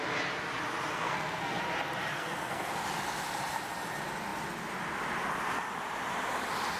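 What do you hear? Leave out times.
Road traffic on a multi-lane highway, cars and vans passing close by in a steady rush of tyre and engine noise.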